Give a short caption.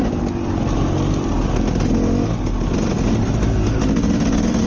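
KTM 250 EXC enduro dirt bike engine, heard close from on the bike, revving up and down continuously as it is ridden along a twisting trail.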